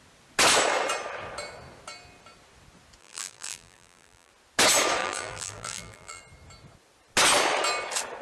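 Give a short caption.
Mossberg Maverick 88 pump-action shotgun firing mini shotshells.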